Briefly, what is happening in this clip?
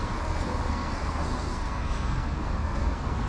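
Steady city road traffic on a rain-wet street: a low rumble of engines with an even tyre hiss.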